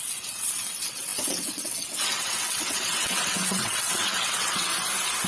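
Wet ground paste of onion, garlic, ginger and black pepper hitting hot oil in a steel pan and sizzling. The hiss builds slowly, then jumps much louder about two seconds in as the bulk of the paste drops into the oil.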